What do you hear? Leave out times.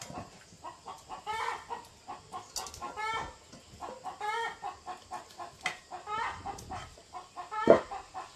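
Chickens clucking, short calls repeated in quick runs.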